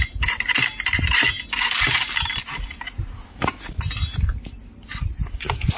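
Ramrod pushed and worked down the barrel of a muzzle-loading gun to seat the charge: scraping and metallic clinks. Fewer, scattered clicks follow as the gun and a small container are handled.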